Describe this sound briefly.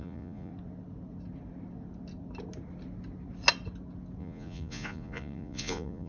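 Small metal clicks and clinks of parts being handled on an aluminium Autolite 2100 carburetor while fitting a small linkage clip.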